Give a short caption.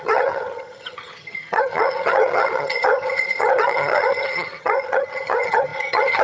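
Hunting dogs bay-barking at a cornered wild boar.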